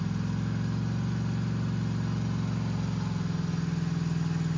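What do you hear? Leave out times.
Ford F150 truck engine running with Dr Pepper in the crankcase in place of oil, being run until it seizes.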